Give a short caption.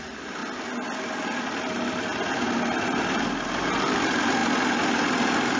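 Sport motorcycle engine heard from a camera mounted on the bike, pulling away and running at low speed.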